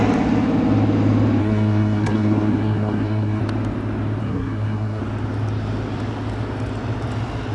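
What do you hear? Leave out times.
Piper PA-46-350P Malibu Mirage's single turbocharged six-cylinder piston engine and propeller at takeoff power, growing louder as the plane comes down the runway and lifts off. The drone peaks as the plane passes.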